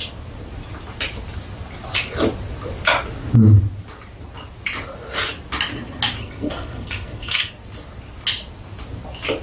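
Metal spoons clinking and scraping against bowls and a metal serving tray during a meal: a scatter of sharp clicks about once a second, with one louder knock a little over three and a half seconds in.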